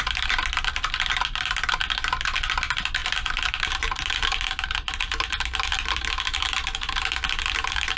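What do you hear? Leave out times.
Steady fast typing on a Grid600 tray-mount mechanical keyboard in a plateless build with stock Gateron Yellow linear switches and GMK keycaps, center post installed and no dampening: it sounds like a regular tray-mount case, if a bit hollow.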